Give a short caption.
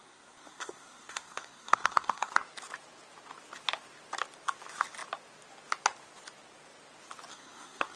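Crinkly plastic wrapper of a Num Noms blind pack crinkling and tearing as it is pulled open by hand, in irregular bursts with short pauses. Later the plastic cup inside has its foil lid peeled off and is handled, with louder crinkling.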